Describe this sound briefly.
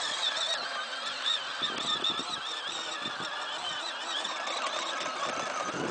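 Battery-powered Arctic Cat ride-on toy's electric motors and gearbox whining with a wavering pitch as it drives over bumpy grass.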